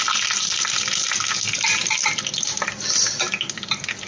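Mustard seeds sizzling and popping in hot oil for a tempering, a dense crackle of sharp pops that thins out and grows quieter toward the end as the seeds finish spluttering.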